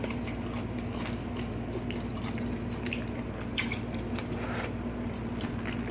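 Close-up mouth sounds of people eating with their hands: chewing and biting, with scattered short wet clicks and smacks. A steady low hum runs underneath.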